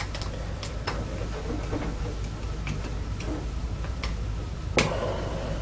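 Screwdriver tightening the cable-grip screws of a UK 13 amp plug: a few faint, scattered clicks, the loudest a little over halfway through.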